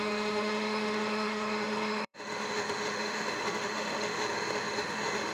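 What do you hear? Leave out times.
Electric mixer grinder grinding sliced onion and green chilli into a paste.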